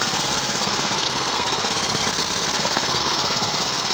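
Homemade go-kart's small engine running steadily as the kart drives along, an even, rapid pulsing with no change in speed.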